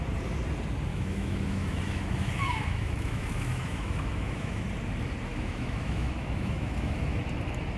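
Busy street traffic: cars and a motorcycle running past on the road, a steady rumble. A brief high squeak about two and a half seconds in.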